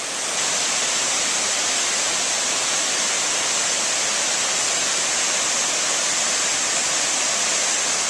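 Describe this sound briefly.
Waterfall spilling over stone ledges into a pool, heard close up as a loud, steady rush of water.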